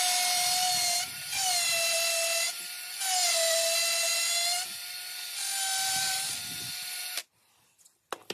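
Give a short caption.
Cordless drill boring a hole into a concrete block wall: a run of short trigger pulses to start the hole.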